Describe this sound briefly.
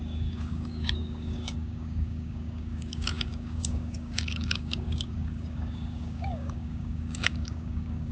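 Young macaques biting into and chewing ripe mango flesh: irregular short clicks of bites and chewing.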